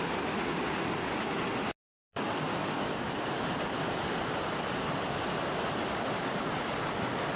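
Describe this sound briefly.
Mountain stream rushing steadily over rocks in a gorge.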